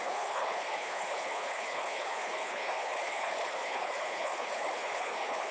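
Steady rushing of running water, the even sound of a stream or cascade, holding level throughout.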